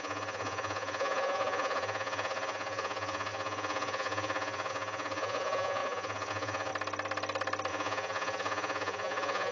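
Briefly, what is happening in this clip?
8 mm film projector running.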